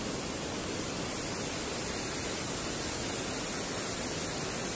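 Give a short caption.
Rushing whitewater of a mountain stream and waterfall: a steady rushing noise.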